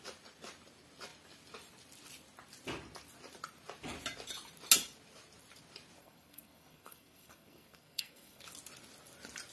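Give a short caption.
Fingers mixing wet pani bhat (water-soaked rice) in a stainless steel plate, scraping and tapping the metal in scattered sharp clicks, with chewing between.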